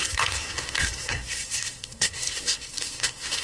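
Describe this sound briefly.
Hands squeezing and crumbling soft blocks of pink gym chalk and reformed chalk pieces: irregular soft crunches and powdery crumbles, with dull low bumps now and then.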